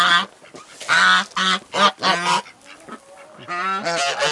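Domestic geese honking in about five loud bouts of calls, the longest near the end.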